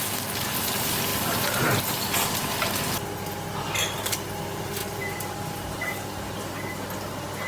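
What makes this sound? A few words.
frying food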